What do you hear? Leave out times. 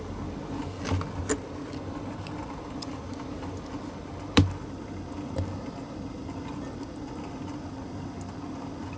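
Sparse, faint clicks and taps as the diecast metal body and baseplate of a small Matchbox model are handled and pressed together, with a low steady hum underneath.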